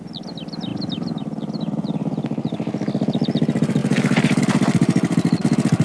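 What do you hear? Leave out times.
Birds chirping.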